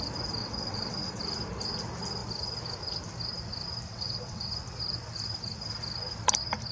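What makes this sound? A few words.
cricket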